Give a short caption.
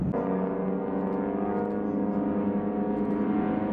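Four North American T-6 Texans' Pratt & Whitney R-1340 radial engines at takeoff power, a loud steady propeller drone as the formation rolls and climbs.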